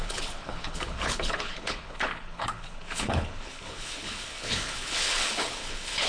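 Footsteps and a run of knocks and clatter, then plastic film rustling as a plastic-wrapped car roof panel is lifted and handled.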